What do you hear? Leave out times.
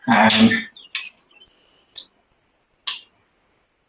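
Marker pen on a whiteboard: a few short strokes and a brief high squeak as it writes.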